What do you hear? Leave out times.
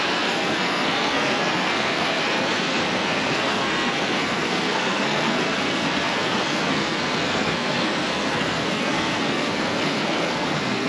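Steady rush of a mountain creek: water pouring over a small waterfall into a pool and running through rocky rapids.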